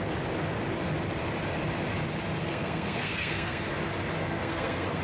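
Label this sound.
freight train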